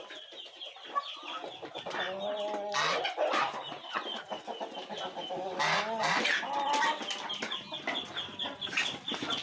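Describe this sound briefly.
A mixed flock of chickens, ducks and geese feeding, with chickens clucking throughout and other poultry calls mixed in, and scattered sharp clicks and knocks among the calls.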